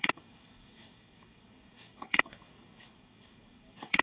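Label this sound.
computer mouse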